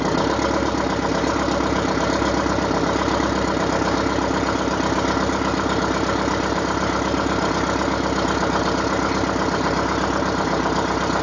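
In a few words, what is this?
truck engine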